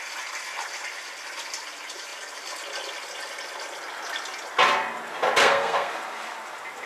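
Hot water running from the boil kettle's spigot into a small stainless pot, a steady splashing hiss. About four seconds in come two loud clanks, less than a second apart.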